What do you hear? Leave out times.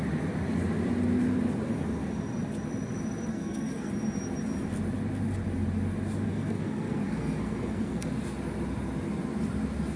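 Steady low hum inside a BKM 60102 low-floor tram standing at a stop, its low drone shifting a little in pitch now and then.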